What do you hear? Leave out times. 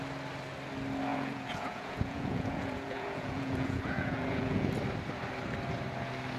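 A boat engine drones steadily, its pitch shifting slightly now and then, with wind on the microphone.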